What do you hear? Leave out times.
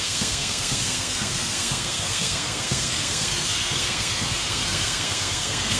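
Hose spray nozzle hissing steadily as a pressurised jet of water washes over metal stall rails and a wet floor.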